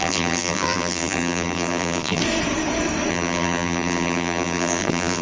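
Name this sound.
knock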